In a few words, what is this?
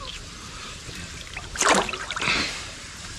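water splash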